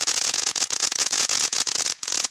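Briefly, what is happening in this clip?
Emperor's Tattoo ground fountain firework burning.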